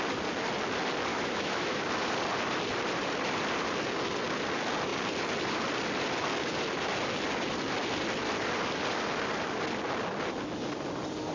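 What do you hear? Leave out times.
Steady wind and tyre-on-road rush from a vehicle travelling at highway speed, with no engine note standing out.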